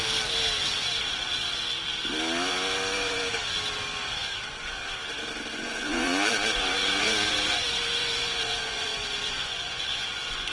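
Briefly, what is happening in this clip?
Dirt bike engine revving in repeated surges as it is ridden along a rough dirt track, the pitch climbing and dropping with each twist of the throttle.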